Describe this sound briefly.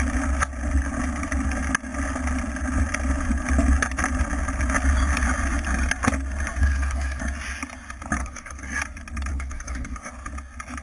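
Mountain bike ridden over a bumpy dirt trail, heard from a camera mounted on the bike: a low rumble of wind and tyre noise with frequent knocks and rattles from the bumps.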